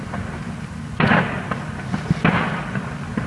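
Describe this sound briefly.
Fireworks exploding in the sky, heard from indoors.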